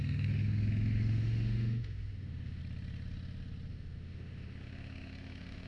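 2007 Harley-Davidson Dyna Street Bob's Twin Cam 96 V-twin engine pulling under throttle with its pitch slowly rising. About two seconds in, the throttle closes and the engine drops to a quieter, lower run as the bike backs off for a sharp corner.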